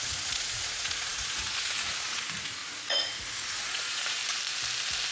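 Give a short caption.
Zucchini, yellow squash and carrots sizzling steadily in hot oil in a pan over high heat.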